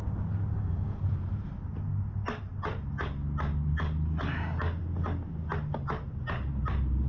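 About a dozen sharp mallet taps in quick succession, two or three a second, driving a motorcycle's rear axle through the swingarm and caliper bracket. They run over a steady low hum.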